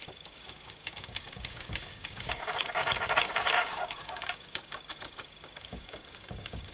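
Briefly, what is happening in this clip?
Small metal clicks and taps of bolts, washers and hand tools as the reed valve block and rubber intake manifold are fitted to a two-stroke engine's cylinder.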